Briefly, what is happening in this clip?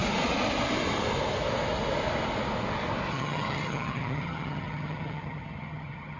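Boeing 737-500 jet airliner on short final passing low overhead.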